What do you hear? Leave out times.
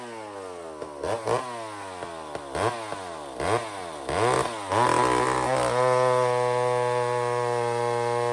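McCulloch 797 two-stroke chainsaw with a .404 chain cutting through a large log at full throttle, its pitch wavering as the load changes.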